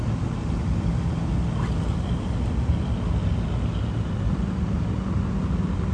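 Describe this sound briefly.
Electric motors and gear drives of 1/10-scale RC crawler trucks running steadily as they crawl over dirt, a continuous whir over a low rumble, with faint whining tones that drift in pitch.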